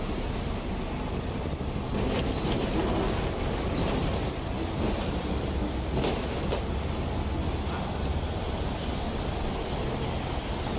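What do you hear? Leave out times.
Hong Kong double-decker electric tram running along street track, heard from on board: a steady low rumble of wheels and running gear. Sharp clicks and clanks come through several times as it rolls over track joints and points.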